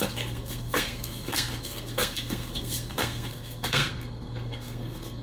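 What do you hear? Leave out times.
A tarot deck being shuffled by hand.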